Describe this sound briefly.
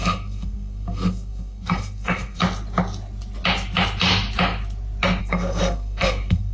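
Small kitchen knife slicing peeled potatoes on a wooden cutting board, the blade tapping the board with each cut in irregular runs of quick taps with short pauses between.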